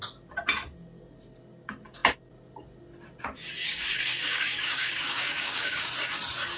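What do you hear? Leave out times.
Sharpening stone on a guide rod stroked rapidly back and forth along a knife blade clamped in a homemade sharpening jig: three bouts of rhythmic scraping. Between the bouts come a few sharp knocks and clicks, and a single loud knock ends the last bout.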